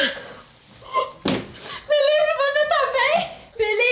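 A few short thumps, then from about halfway in a person's loud, high-pitched, drawn-out vocalizing with rising pitch, like a yell or laughter.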